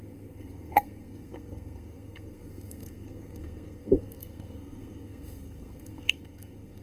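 Steady low background hum with a faint high whine, broken by three short sharp sounds: one about half a second in, a lower one about three and a half seconds in, and one near the end.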